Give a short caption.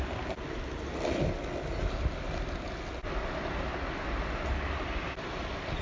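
Skateboard wheels rolling over cracked asphalt: a steady low rumble.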